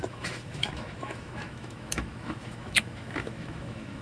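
Children biting and chewing crisp raw green mango (Indian mango), with wet mouth sounds and a few short, sharp crunches and clicks, the loudest about three seconds in.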